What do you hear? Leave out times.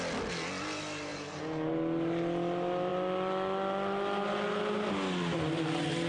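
Classic racing car engines at full throttle, one car after another, each revving up through the gears, the pitch climbing and dropping back at every upshift. One of them is an open-wheel single-seater.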